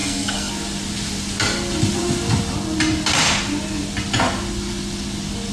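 Shrimp and wild leeks sizzling in a frying pan, with a spatula scraping and knocking against the pan as the food is stirred. The loudest scrape comes about three and a half seconds in.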